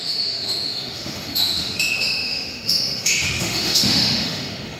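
Basketball court sounds: sneakers squeaking on the gym floor in short, high chirps several times, over a ball bouncing and a low crowd murmur.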